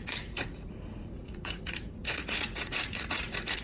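Hand-twisted salt grinder grinding coarse Himalayan salt crystals: quick runs of crunchy clicks, a short pause about a second in, then fast continuous grinding from about two seconds on.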